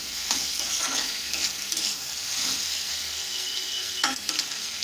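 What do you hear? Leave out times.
Taro stolons, onion and green chilli sizzling in oil in a kadai while a metal spatula stirs them, with scattered scrapes and knocks of the spatula on the pan.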